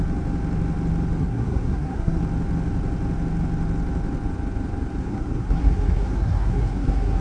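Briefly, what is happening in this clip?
Steady drone of the aircraft carrying the camera, a low engine rumble with a constant whine above it.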